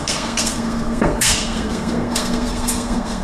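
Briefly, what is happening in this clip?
Airsoft gunfire.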